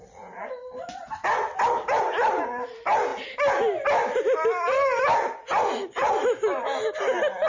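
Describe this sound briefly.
A dog barking, yipping and howling in rough play.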